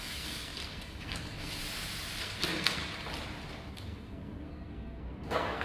Buntentor, Bremen, Deutschland - bremen, schwankhalle, foyer
Inside the Theatre foyer. The sound of plastic colour folio being rolled, finally a door.
soundmap d - social ambiences and topographic field recordings